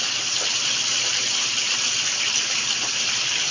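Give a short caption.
Whole fish frying in hot oil in a steel wok, a steady sizzle.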